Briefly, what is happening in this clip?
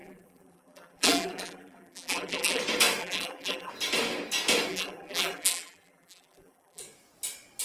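Metal cage door and its sliding bolt latch rattling and clanking as a cat paws and pulls at the latch.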